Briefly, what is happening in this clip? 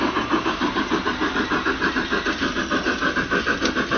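F-scale model steam locomotive and its train running on the garden railroad track.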